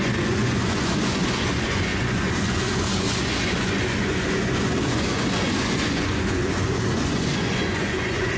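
Long CN freight train's cars rolling past, a steady, loud rumble of steel wheels on the rails with a faint steady whine above it.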